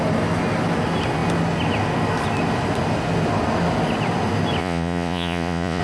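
Steady low mechanical hum with several short bird chirps over it.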